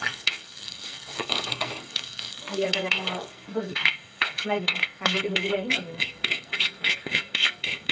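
Spatula scraping and tapping rapidly against a non-stick pan as scrambled egg is stirred and then mixed into cooked instant noodles. A few short voice-like tones come in about two and a half to five and a half seconds in.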